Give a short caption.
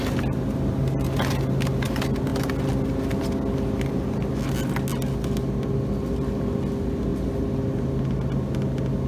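Steady machine hum of a refrigerated supermarket meat case, with the crackle of plastic-wrapped meat trays being handled now and then.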